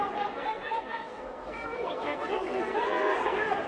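Overlapping shouts and calls of voices on and around a football pitch during play, with no clear words. The calls are loudest about three seconds in.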